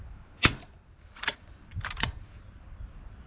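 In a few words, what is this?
air rifle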